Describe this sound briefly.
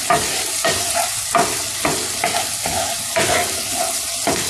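Chopped red onion and rosemary sizzling in oil and butter in a nonstick frying pan as a wooden spatula stirs them, with arugula stirred in to wilt.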